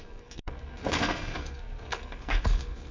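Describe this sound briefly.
Light metallic clinking and rattling of a foil-lined metal tray against an oven's wire rack, over a steady low background noise.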